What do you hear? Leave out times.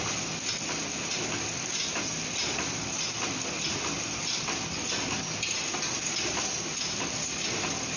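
Wet-wipe folding machine running: a steady, dense mechanical clatter of many fast ticks that does not let up.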